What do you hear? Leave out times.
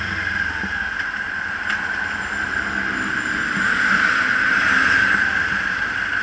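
Kawasaki Ninja 300 parallel-twin engine idling while the motorcycle sits stopped in traffic.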